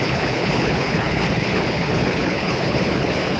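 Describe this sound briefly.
Steady rush of a mountain stream flowing fast through a narrow rock gorge, an even, unbroken water noise.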